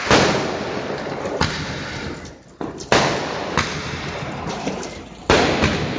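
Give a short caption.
Aerial fireworks bursting overhead.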